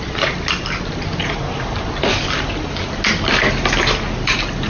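A person chewing a mouthful of crunchy nacho tortilla chips, with a string of irregular crisp crunches.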